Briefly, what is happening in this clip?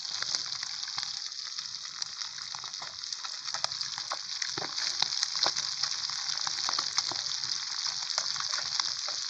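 Pieces of traíra fish deep-frying in a frying pan of hot oil: a steady sizzle with many fine crackles and pops.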